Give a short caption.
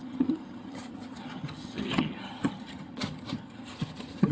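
Wooden boards and blocks knocking and scraping against each other as they are shifted by hand.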